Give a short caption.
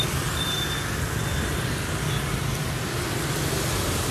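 Busy road traffic: a steady rumble of motorbike and car engines.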